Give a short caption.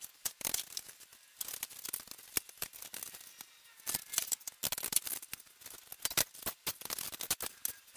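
Workshop handling noise: hand tools and parts clicking and knocking irregularly as front forks are fitted to a motorcycle.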